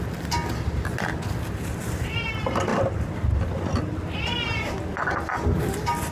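A cat meowing twice, each meow rising and then falling in pitch. Sharp clicks and rustles of packaging being handled come between the meows, and the loudest clicks fall near the end.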